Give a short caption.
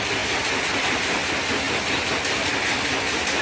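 Tractor's diesel engine running steadily with a fine rapid clatter while it drives the hydraulic lift that tips a sand-laden trailer.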